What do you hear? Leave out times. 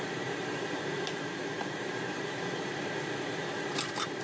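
Butter and hot sauce sizzling gently in a frying pan on an induction hob, over the hob's steady fan hum with a thin whine. A few short clicks and taps as seasoning is shaken in.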